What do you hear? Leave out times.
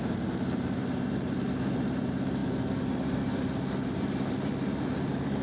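Old Leyland farm tractor's engine running steadily as it drives along a gravel track.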